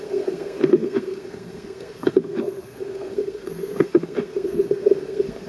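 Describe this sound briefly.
Muffled underwater sound: a steady low hum with irregular sharp clicks and knocks scattered through it.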